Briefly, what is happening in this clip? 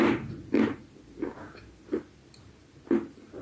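A person chewing a crunchy sweet with the mouth closed, close to the microphone.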